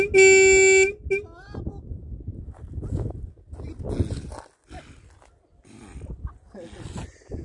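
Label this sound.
car horn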